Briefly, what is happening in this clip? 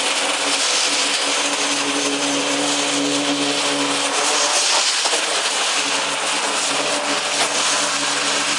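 Loud, steady machine noise from concrete-placing equipment running while wet concrete is pumped through a hose into timber stair formwork.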